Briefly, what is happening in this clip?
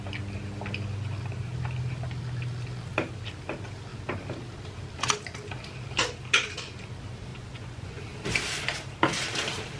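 Someone eating takeout food by hand and handling plastic takeout containers, with scattered clicks and clatters of the containers and utensils.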